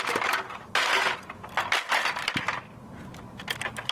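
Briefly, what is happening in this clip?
Plastic toy van being smashed with a concrete cinder block: many sharp impacts in clusters, with plastic cracking and breaking.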